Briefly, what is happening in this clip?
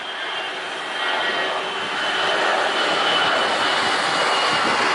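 Airbus A320-200 airliner climbing out after takeoff, its jet engines at takeoff thrust.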